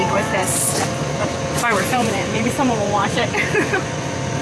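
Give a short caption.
An engine running steadily at idle, with people talking indistinctly over it.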